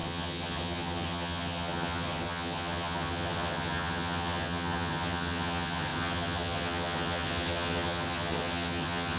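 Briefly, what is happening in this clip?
PDQ LaserWash M5 touchless car wash spraying water from its travelling overhead arm onto a car: a loud, steady hiss that switches on suddenly and holds, over a low hum.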